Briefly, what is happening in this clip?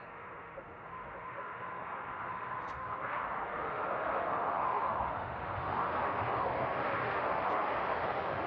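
Jet engine noise from a landing Boeing 787 Dreamliner with Rolls-Royce Trent 1000 engines, as it touches down and rolls out.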